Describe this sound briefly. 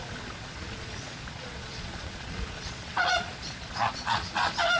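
Flamingos honking.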